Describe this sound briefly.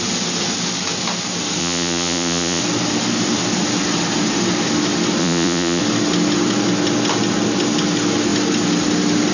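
Puffed-rice (muri) making machinery running: electric-motor-driven belt drives and a centrifugal blower give a steady mechanical hum over a loud even hiss.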